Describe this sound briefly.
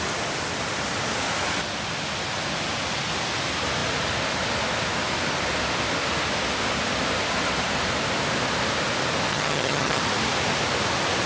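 Large waterfall cascading down rocks: a steady, even rush of falling water.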